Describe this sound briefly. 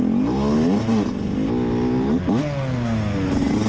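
TM 125 MX two-stroke motocross engine being ridden at low speed, revved up and let off again and again.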